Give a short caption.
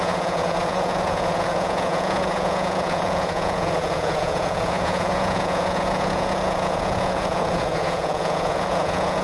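FPV quadcopter's brushless motors and propellers running with a steady whine, heard up close through the onboard action camera's microphone. The pitch wavers slightly with throttle.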